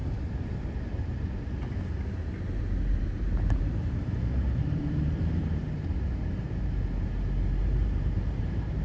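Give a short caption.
Car cabin noise while driving: a steady low rumble of engine and road noise heard from inside the car.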